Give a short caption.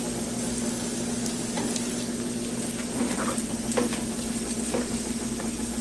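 Food sizzling steadily on a Blackstone 22-inch E-Series electric griddle, with scattered sharp clicks and scrapes of a metal spatula flipping and turning the pieces on the cooking surface.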